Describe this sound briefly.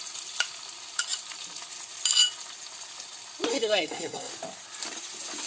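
Sliced shallots and green chillies sizzling in coconut oil in a clay pot, with a steel spoon stirring and clicking against the pot now and then as ground spice powder is stirred in.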